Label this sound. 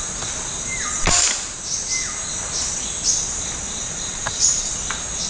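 air rifle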